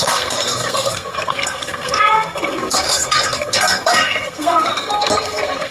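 Soaked basmati rice and its soaking water sliding and pouring from a steel bowl into a steel pressure cooker of wet masala, with a few light clinks of the bowl against the cooker.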